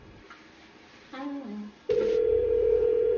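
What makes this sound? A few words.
telephone tone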